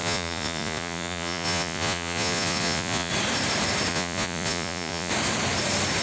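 Insects chirping: a high, evenly pulsing call that keeps going over a steady background hiss.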